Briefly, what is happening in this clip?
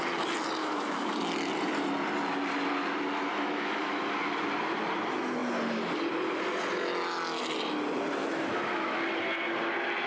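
A pack of pickup-bodied race trucks running at race speed on a paved oval. Several engines are heard at once, their pitch rising and falling as the trucks lift for the turns and accelerate past.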